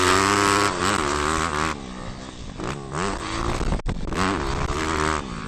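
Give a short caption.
Bucci pit bike's single-cylinder engine heard onboard while ridden on a dirt track.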